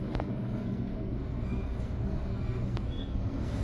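Elevator car travelling upward, heard from inside the car: a steady low rumble and hum, with a faint click early on and another near the end.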